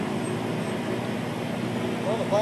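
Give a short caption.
Steady low mechanical hum with a few fixed tones, like an idling engine or running machine.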